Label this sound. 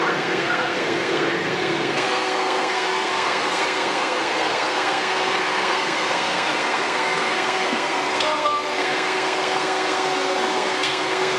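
mechanical hum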